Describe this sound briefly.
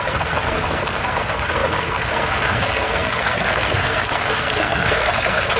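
Water trickling and splashing over rocks in a newly built, man-made rock creek running on pumped water for a test run. It grows steadily louder, ending in the splash of a small waterfall pouring over a boulder into a pool.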